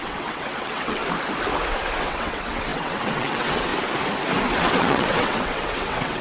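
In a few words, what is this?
sea waves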